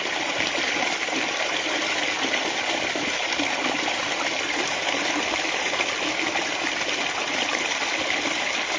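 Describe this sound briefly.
Steady trickle of running water at a koi pond.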